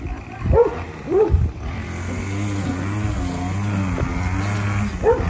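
Dog barking at a running string trimmer: two sharp barks about a second in, then the trimmer starts running steadily about two seconds in, and two more barks come over it near the end.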